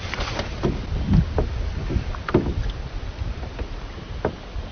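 Small waves lapping against the hull of a small portable boat, with short irregular knocks and splashes over a low steady rumble.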